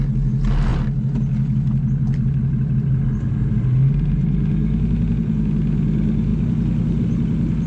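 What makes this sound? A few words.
outboard motor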